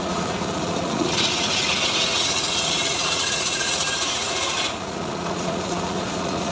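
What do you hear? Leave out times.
Homemade bench circular saw ripping mahogany boards lengthwise.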